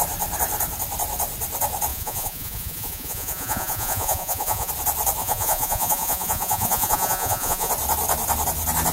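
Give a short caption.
Graphite pencil shading on drawing paper: faint, continuous scratching of small strokes, with a couple of short pauses.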